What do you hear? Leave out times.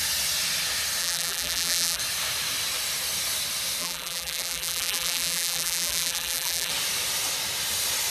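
Narrow-gauge Puffing Billy steam train working hard.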